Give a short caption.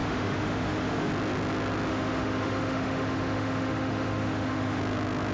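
Motorcycle engines running loudly and steadily, heard from a moving motorcycle riding in a group.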